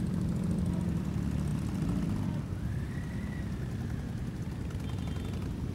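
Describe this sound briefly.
A procession of motorcycles riding past one after another at a steady pace, their engines running together as a continuous rumble under a concrete overpass.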